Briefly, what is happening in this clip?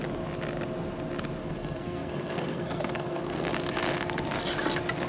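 Wooden ema plaques clicking and clacking against one another while one is handled and tied by its cord onto a rack of hanging plaques. The clacks come in small clusters, over a steady background hum.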